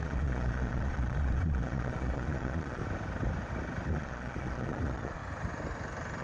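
Fire engine idling steadily, with an uneven low rumble running through it and no siren sounding.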